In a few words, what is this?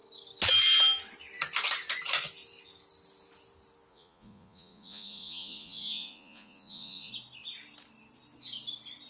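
air rifle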